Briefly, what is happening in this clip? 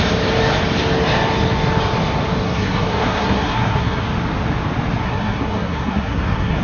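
Boeing 777-300ER's twin GE90-115B turbofans on final approach, passing close by.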